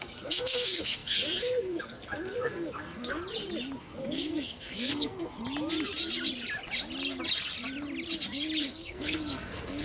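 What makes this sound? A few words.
pigeon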